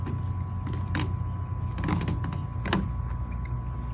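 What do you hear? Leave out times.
Scattered light clicks and ticks from a plastic garden pinwheel being turned and handled by hand, over a steady low background rumble.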